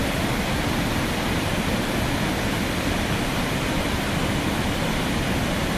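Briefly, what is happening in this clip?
Water pouring over the curved crest of a dam's overflow spillway: a loud, steady rush of falling water.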